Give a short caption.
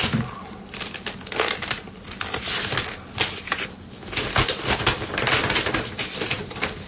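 Yu-Gi-Oh trading cards in plastic sleeves and packaging being handled and sorted: an irregular string of crinkles, rustles and light taps.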